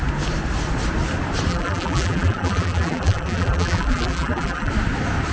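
Steady low rumble of passing city street traffic.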